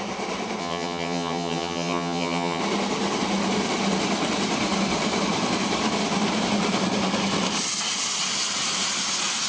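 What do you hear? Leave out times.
Narrow-gauge steam locomotive working past with its train, a steady hiss of steam and exhaust swelling as it nears.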